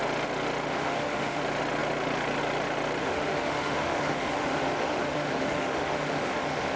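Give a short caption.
Engine of a drain-jetting machine running steadily while its high-pressure hose flushes water through the drain.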